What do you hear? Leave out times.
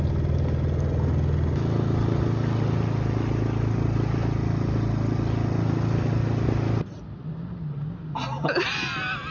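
Small Suzuki outboard motor on an inflatable dinghy running steadily under way, with water rushing past.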